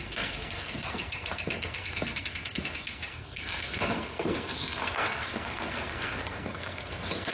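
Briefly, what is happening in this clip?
Mountain bike's rear freewheel hub ticking as the wheel turns.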